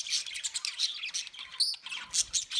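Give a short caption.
A flock of budgerigars chirping and warbling, many calls overlapping without a pause.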